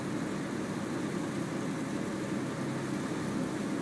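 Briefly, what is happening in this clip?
A CityCat catamaran ferry's diesel engines run steadily under way, a constant drone with a low hum over a rushing hiss.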